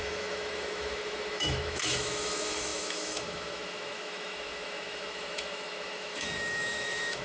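Anycubic Kobra 3 3D printer's motors running as the toolhead travels while the printer prepares to load filament: a steady hum, with two sharp clicks about one and a half seconds in and a fainter higher whine near the end.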